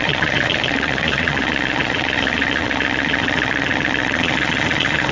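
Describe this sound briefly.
Kubota L35 tractor-loader-backhoe's diesel engine starting in the freezing cold and running.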